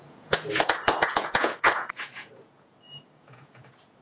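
A small group of people clapping, a quick run of sharp hand claps lasting about two seconds that dies away.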